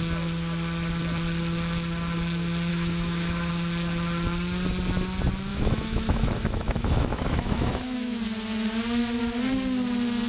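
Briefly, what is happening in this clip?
Multirotor drone's electric motors and propellers whirring, heard from the drone itself.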